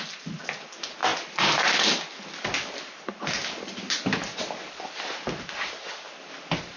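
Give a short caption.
Footsteps crunching and rustling over a floor littered with paper, plastic and debris.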